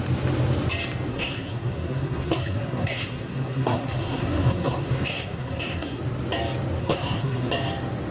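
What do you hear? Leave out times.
Shallots and garlic sizzling in hot oil in a wok while a spatula stirs them, with frequent scrapes and clinks of the spatula against the wok.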